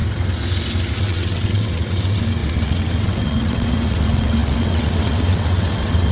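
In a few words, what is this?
train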